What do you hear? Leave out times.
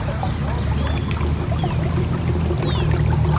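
Shallow, low-flowing river water running steadily, a constant low rush.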